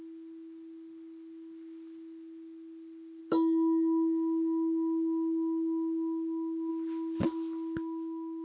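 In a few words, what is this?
singing bowl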